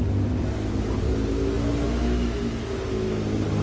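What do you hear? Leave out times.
Car engine pulling hard, its note repeatedly rising and dropping as the revs climb and fall.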